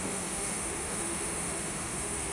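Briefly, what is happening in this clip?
Forklift engine running steadily under load as it pushes a large log.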